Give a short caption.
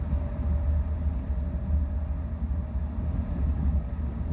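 Busan Metro Line 4 rubber-tyred light-metro train running along its concrete guideway, heard from inside the car.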